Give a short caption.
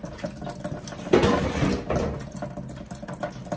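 Residual water running steadily out of the disconnected water-softener supply line as the house pipes drain after the main is shut off. A few knocks from pliers working on the fittings.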